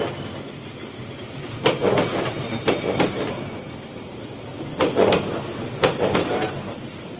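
Train rolling slowly past at close range, its wheels clattering over the rail joints in repeated clusters of sharp knocks over a running rumble.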